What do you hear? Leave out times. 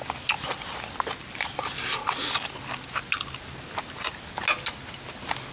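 Close-miked chewing and biting of braised kimchi and pork belly: wet mouth clicks throughout, with a few longer, louder mouth sounds, over a faint steady low hum.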